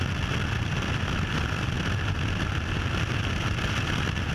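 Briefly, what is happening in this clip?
Jump plane's propeller engine drone mixed with wind noise on the microphone.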